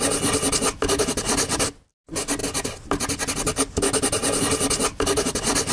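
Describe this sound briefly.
Marker pen drawing on paper, a steady scratching of the tip across the sheet.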